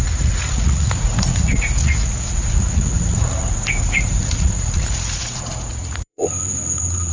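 Insects shrilling in one steady high-pitched drone over a low rumble. The sound cuts out for an instant about six seconds in and comes back a little lower in pitch.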